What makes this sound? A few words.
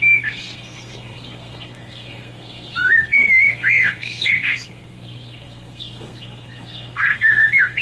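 songbird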